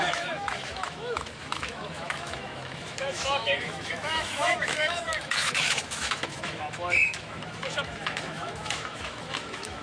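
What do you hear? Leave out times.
Voices of street hockey players and onlookers talking and calling out, with a few sharp clacks.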